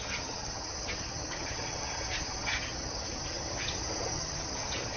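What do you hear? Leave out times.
Steady high-pitched background hiss, insect-like.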